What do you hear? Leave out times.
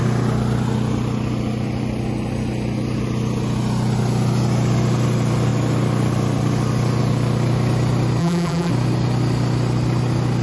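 Wood-Mizer LT28 portable band sawmill running under load, its engine holding a steady hum while the band blade cuts lengthwise through a large log.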